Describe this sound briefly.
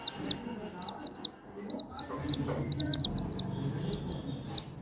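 Domestic chicken chicks peeping: high-pitched chirps that sweep downward, coming in quick runs of two to four, over and over.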